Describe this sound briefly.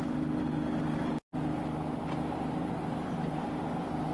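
A ship's engine running with a steady low drone and hum, mixed with a wash of noise.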